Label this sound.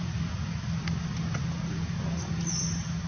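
bird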